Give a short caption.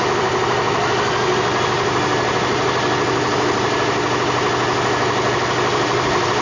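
CNC wood router machinery running steadily: a constant motor hum with several steady tones.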